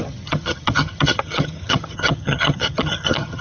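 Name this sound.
chisel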